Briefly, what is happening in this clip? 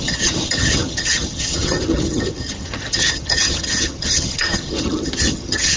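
Nylon-bristle brush scrubbing the threads of a Mercruiser outdrive retainer nut: a faint, irregular run of short scrubbing strokes, working old grease out of the threads.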